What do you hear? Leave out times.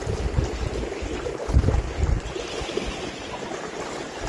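Wind buffeting the microphone over the sea washing against rocks.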